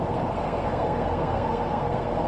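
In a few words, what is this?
background hum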